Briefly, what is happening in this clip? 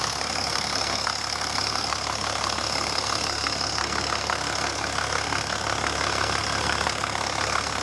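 Volvo D6H six-cylinder diesel engine of a Volvo L60G wheel loader idling steadily, with no change in speed.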